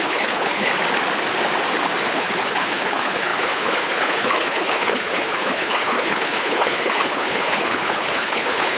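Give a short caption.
Shallow rocky stream running over and between stones: a steady, even rush of water.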